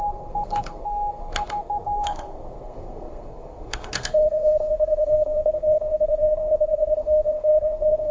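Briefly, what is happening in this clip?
Morse code at 25 words per minute from Morse Runner's simulated CW contest. Two tones at different pitches take turns: the operator's own sending and the simulated station's replies.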